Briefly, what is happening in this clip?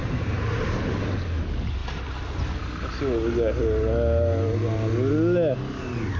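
Suzuki Bandit 600's inline-four engine pulling up through the revs and easing off again as the motorcycle rides along, with wind noise on the microphone.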